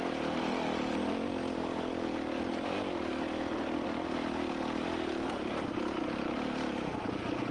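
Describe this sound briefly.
Dirt bike engine running under throttle with pitch rising and falling as it is ridden.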